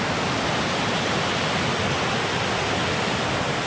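A creek in flood, muddy water rushing through rapids over rocks and fallen trees: a steady, unbroken rush of whitewater.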